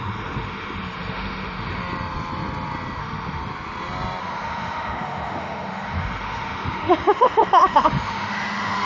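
Distant two-stroke snowmobile engines running at speed, including a Ski-Doo Mach Z 1000 SDI, swelling and rising in pitch a little before the end as the sleds come nearer. About seven and a half seconds in there is a short, loud burst of close sound, much louder than the engines.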